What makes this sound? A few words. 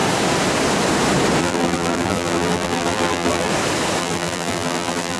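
waterfall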